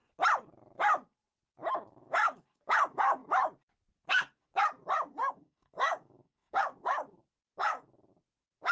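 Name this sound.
dog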